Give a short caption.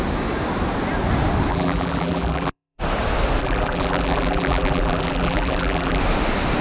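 Ocean surf breaking and washing up the beach, with wind buffeting the microphone as a steady low rumble.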